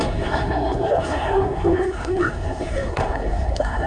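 A softball pitch smacking into the catcher's mitt: one sharp pop about three seconds in. Spectators' voices chatter throughout.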